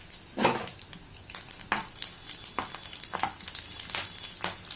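Whole spices and green chillies frying in hot oil in a kadhai, sizzling with sharp, irregular crackles and pops; the loudest pop comes just over half a second in. This is the tempering stage, the whole spices blooming in the oil.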